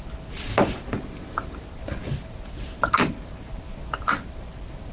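Light plastic clicks and taps from a vintage Skeletor action figure being handled: three sharper clicks, one about a second in and two later, with fainter ticks between.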